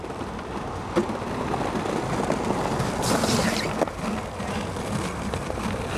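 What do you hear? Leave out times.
Skateboard.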